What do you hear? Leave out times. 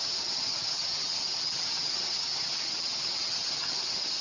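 A steady, high-pitched insect chorus.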